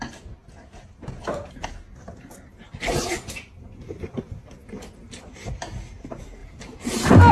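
A man slurping and chewing plain boiled noodles: short slurps and mouth clicks, with a longer slurp about three seconds in. Near the end a person's voice cuts in briefly and loudly.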